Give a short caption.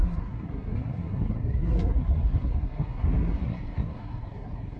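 Motorcycle engine idling steadily.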